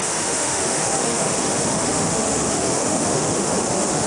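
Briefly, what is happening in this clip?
Waves breaking and washing up a sandy beach, a steady loud rush of surf.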